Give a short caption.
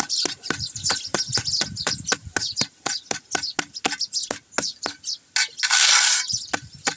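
Birds chirping.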